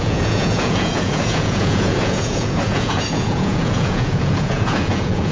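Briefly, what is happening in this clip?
Freight train cars rolling steadily past, their wheels clattering over the rail joints.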